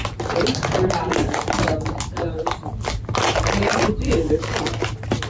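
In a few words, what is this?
packaging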